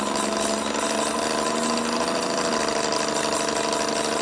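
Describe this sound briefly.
Bafang rear hub motor of a RadRunner 1 e-bike spinning the lifted rear wheel under pedal assist with a loud mechanical grinding rattle. The owner takes it for the motor's gears grinding.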